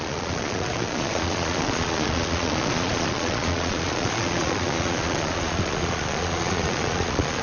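Creek water rushing over a rock ledge in a small rapid, close to the microphone: a steady, loud rush of white water. There is one short click near the end.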